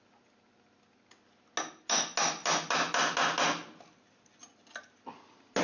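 Hammer tapping flat steel splitting blades into the joint of an R380 gearbox casing to work it off a tight locating dowel. About one and a half seconds in comes a quick run of about nine sharp metallic taps, roughly four a second, and another run starts near the end.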